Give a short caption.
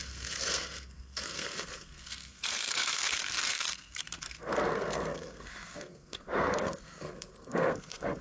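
Bee smoker being lit and worked by hand.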